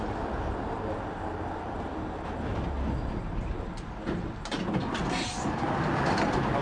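EGT6 tram running along the track, heard from the driver's cab: a steady low rumble of wheels and running gear, with a few short sharp clicks in the second half.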